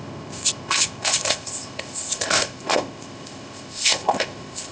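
A deck of tarot cards shuffled by hand: a string of short rustles and snaps, the sharpest about two and a half seconds in, with a card then laid on the table.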